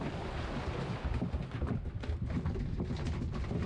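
Wind buffeting the microphone with a heavy, uneven low rumble, over the hiss and splash of water rushing past a boat under way.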